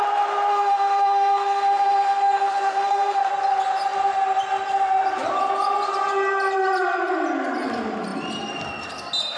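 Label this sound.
siren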